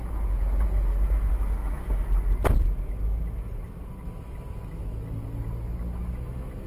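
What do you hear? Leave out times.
Low traffic rumble heard from a stopped car.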